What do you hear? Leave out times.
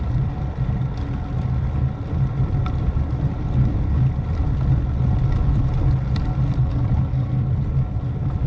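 Wind buffeting the microphone and road rumble from a moving road bicycle: a steady, dense low rumble with faint steady tones above it.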